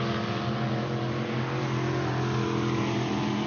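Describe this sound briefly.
Midwest modified race cars' engines running hard around a dirt oval, a loud steady drone of several engine tones with pitch rising and falling as cars pass.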